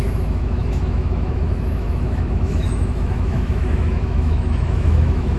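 Isuzu Erga city bus's four-cylinder diesel engine idling, a steady low rumble heard from inside the passenger cabin. A car passing alongside briefly adds to it about four and a half seconds in.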